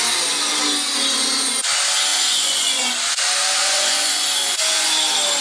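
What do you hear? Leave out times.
Angle grinder with a cut-off wheel cutting through steel push-bar tubing, running continuously; its whine dips and recovers as the wheel bites into the metal.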